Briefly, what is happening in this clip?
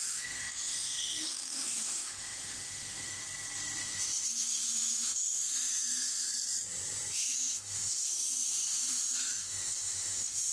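Wood lathe running while a long turning gouge cuts into the spinning wood blank: a continuous hiss of shavings being peeled off over the hum of the lathe, rising and falling as the tool bites.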